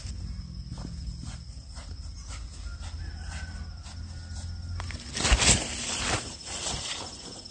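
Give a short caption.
Footsteps brushing through grass and leaves.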